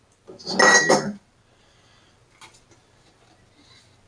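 A stainless steel funnel set down on a hard surface with a single metallic clatter about a second in, ringing briefly.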